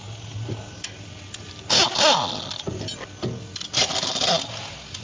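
Impact wrench hammering in short bursts on a bolt at the rear differential mount, once about two seconds in and again about four seconds in.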